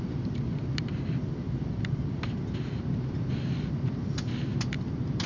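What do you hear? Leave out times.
Airliner cabin noise in cruise-like flight: a steady low rumble of engines and airflow heard at a window seat.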